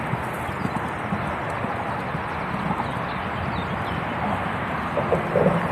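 Hoofbeats of a horse cantering on arena sand, soft and irregular under a steady outdoor hiss, with a few brief louder sounds about four and a half seconds in.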